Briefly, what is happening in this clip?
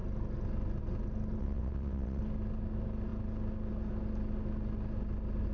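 Scania OmniCity single-deck bus heard from inside the passenger saloon while driving.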